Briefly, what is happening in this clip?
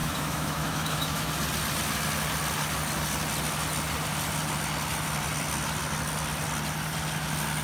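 Rice combine harvester's Hino turbo-diesel engine running steadily as the machine drives off and harvests.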